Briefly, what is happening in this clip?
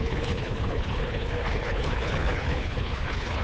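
Wind buffeting an action camera's microphone on a moving mountain bike: a steady, loud rumble.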